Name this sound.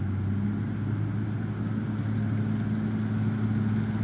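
wheel loader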